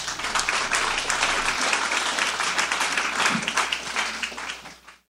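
Audience applauding, a dense patter of many hands clapping, which fades and cuts off about four and a half seconds in.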